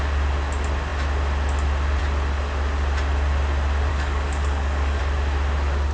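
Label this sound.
computer mouse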